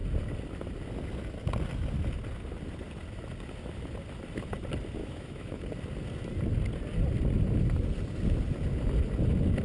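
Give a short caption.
Wind rumbling on a GoPro action camera's microphone while skiing down a groomed run, with skis sliding over the snow.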